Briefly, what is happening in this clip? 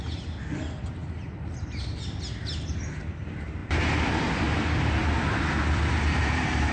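Small birds chirping over quiet park ambience.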